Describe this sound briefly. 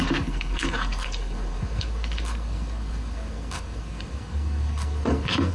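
Scattered soft clicks and crackles of a Denman styling brush being worked through coily hair.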